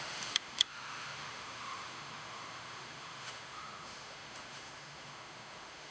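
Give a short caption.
Steady outdoor background hiss that slowly fades.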